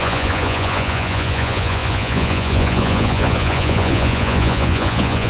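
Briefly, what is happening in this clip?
Steady rain falling on garden plants and mulch, an even patter with no breaks.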